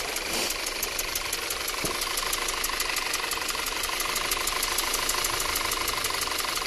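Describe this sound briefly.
2013 Audi Q5's 2.0-litre turbocharged four-cylinder engine idling with a steady, even pulse. The engine has logged random and cylinder 1 and 3 misfire codes, and cylinder 3 is misfiring.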